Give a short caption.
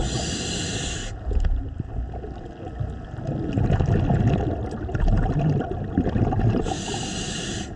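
Scuba diver breathing through a regulator underwater.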